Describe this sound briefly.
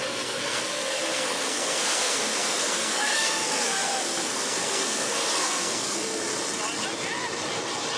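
A field of dirt-track race cars running at speed around the track, their engines a loud continuous drone that rises and falls in pitch, with crowd voices mixed in.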